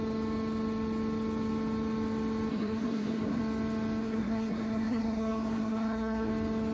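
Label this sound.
hydraulic baler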